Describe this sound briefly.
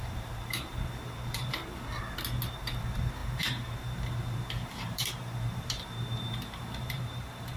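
Irregular light metallic clicks and clinks of a small wrench turning a bolt on a trampoline's steel frame, over a steady low hum.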